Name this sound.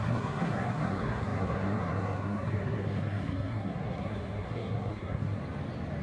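car engine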